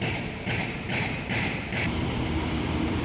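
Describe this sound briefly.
A scooter or motorcycle engine running steadily as a low, even hum.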